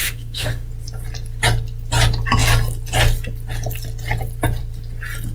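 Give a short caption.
Silicone spatula stirring a stiff, gritty play-dough mixture of flour, salt and coffee grounds in a metal mixing bowl.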